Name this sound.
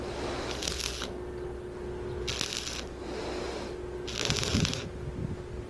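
arc welder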